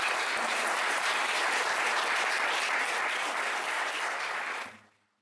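An audience applauding steadily. The applause is cut off, fading out quickly about four and a half seconds in.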